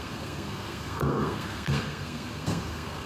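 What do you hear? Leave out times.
Chopping on a cutting board: about five sharp knocks at irregular intervals.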